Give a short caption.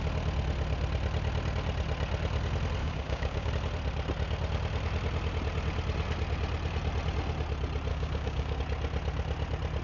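Case VAC tractor's four-cylinder engine idling steadily.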